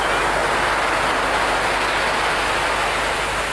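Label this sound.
surf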